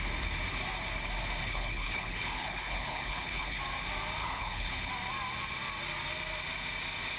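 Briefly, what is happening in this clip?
Dirt-track race car's engine heard from inside the cockpit while on track.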